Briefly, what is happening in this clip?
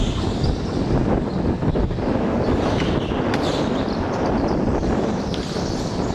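Go-kart being driven hard around an indoor track, heard from a camera mounted on the kart: a continuous rough rumble and rattle of the kart, with several short high squeals from the tyres sliding through the corners.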